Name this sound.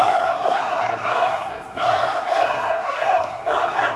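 crowd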